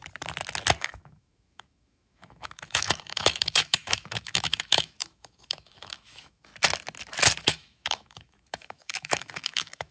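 Clear plastic clicking and rattling as the small hinged lids of a compartment organizer box are flipped open and snapped against the plastic with long fingernails. The clicks come in several rapid bursts with short pauses between them.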